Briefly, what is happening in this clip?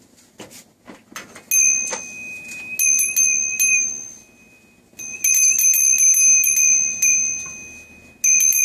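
Door bells hung on spring rods, shaken by hand so the clapper rings them.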